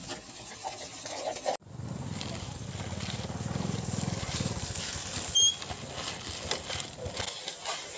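Loose gravel crunching and grinding under the plastic wheels of a toy dump truck pushed along by hand. About five and a half seconds in there is one short, loud, high chirp or squeak.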